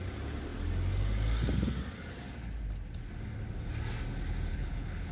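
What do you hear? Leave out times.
Car driving along a street, heard from inside the cabin.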